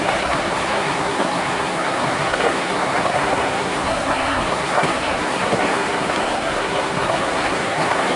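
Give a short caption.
Shallow rocky stream running over stones in a small cascade, a steady trickling water sound.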